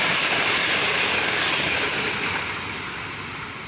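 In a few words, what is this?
train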